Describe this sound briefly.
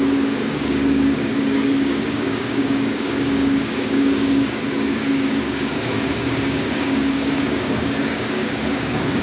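Steady mechanical drone of a detachable gondola cable car, heard from inside the cabin as it runs along the cable through the station machinery.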